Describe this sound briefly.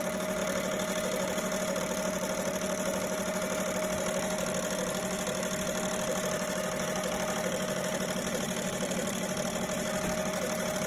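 Happy multi-needle embroidery machine running, stitching with a rapid, even clatter over a steady hum.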